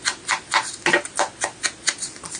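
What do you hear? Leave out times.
Small ink dauber dabbing distress ink onto the edges of a paper card.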